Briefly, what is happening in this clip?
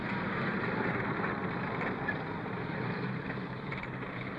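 Tank engine running steadily: a low hum with a noisy rush over it, as the tank moves up.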